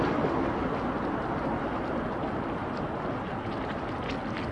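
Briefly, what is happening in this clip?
Outdoor street noise: a steady low rumble mixed with wind on the microphone, loudest early and slowly fading.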